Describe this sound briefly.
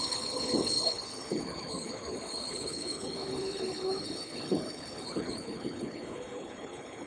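Passenger train's steel wheels squealing against the rails over a steady rumble as it moves through the station.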